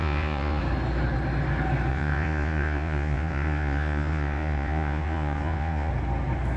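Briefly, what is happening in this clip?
Caltrain commuter train's bilevel passenger cars rolling past close by.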